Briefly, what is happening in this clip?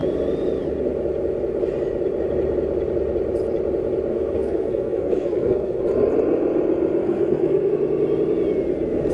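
Heavy diesel truck engine sound, as from an RC scale wrecker, running steadily with pitch shifts like revving under load.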